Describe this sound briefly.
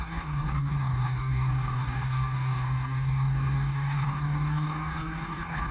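Comer cadet two-stroke kart engine running flat out, heard from the driver's seat, its pitch dropping as the kart slows for corners and climbing again along the straights.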